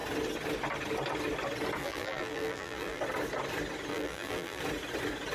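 JCB backhoe loader's diesel engine running steadily while the backhoe arm is worked by its levers, with irregular sharp metallic clicks and clanks from the arm and controls, the loudest a little under two and a half seconds in.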